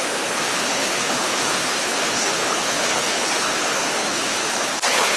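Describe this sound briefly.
Hot-spring water running down a tall rock face in many small cascades: a steady rush of falling water.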